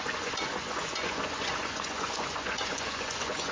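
Empanadas deep-frying in hot oil: a steady bubbling with scattered crackles and pops.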